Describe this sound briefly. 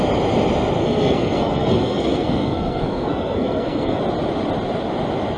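Ocean surf washing and breaking over a sandstone rock ledge in a steady roar, with wind noise on the microphone.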